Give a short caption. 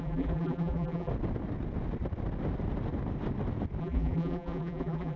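Single-engine light aircraft's piston engine and propeller running steadily at low taxi power, with wind buffeting the microphone.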